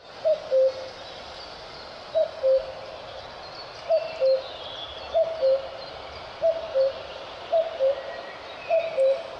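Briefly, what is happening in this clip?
Cuckoo calling its falling two-note 'cuck-oo'.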